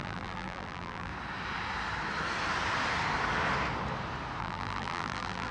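Road traffic: a passing vehicle's tyre noise swells and fades about halfway through, over a steady low rumble of traffic.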